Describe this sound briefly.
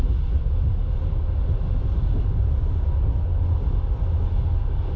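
Passenger train running at speed, heard from inside the carriage: a steady, heavy rumble of the wheels on the track, with a faint steady hum above it.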